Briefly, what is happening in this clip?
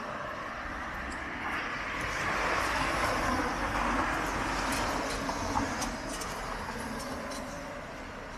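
Outdoor city street ambience: a steady rushing noise of traffic, swelling and fading, with a deep low rumble underneath.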